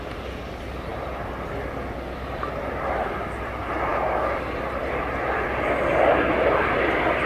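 Twin-engine aircraft approaching in flight, its engine noise growing steadily louder as it comes nearer.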